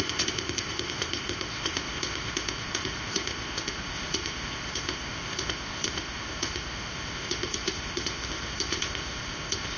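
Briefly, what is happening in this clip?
Front-panel push buttons of an FT200 PID temperature controller clicking under a thumb.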